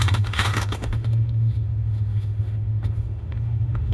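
Trading cards being flipped through by hand: a quick run of light card-on-card clicks for about the first second, then a few scattered single clicks, over a low steady hum.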